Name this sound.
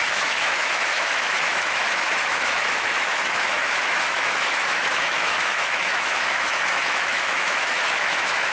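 applause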